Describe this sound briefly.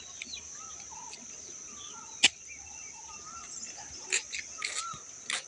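Outdoor chorus of insects making a steady high-pitched drone, with many short warbling bird calls throughout. A few sharp clicks are heard.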